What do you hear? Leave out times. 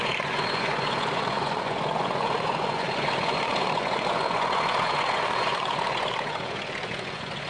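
Diesel locomotives working hard up a steep 1:40 grade, their engines running with a steady low drone.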